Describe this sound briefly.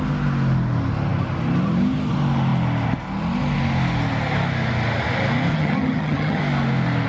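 Lamborghini Aventador LP700-4's V12 engine running and being revved in repeated short blips.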